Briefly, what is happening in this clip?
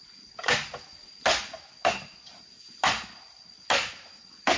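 Wood being chopped with a blade.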